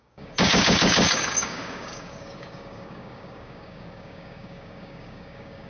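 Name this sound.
machine gun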